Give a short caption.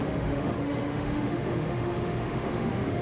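Cabin running sound of a resistance-controlled Meitetsu 6000 series electric train pulling away from a station. The DC traction motors and gears whine, several tones climbing slowly in pitch as it gathers speed over a steady low hum.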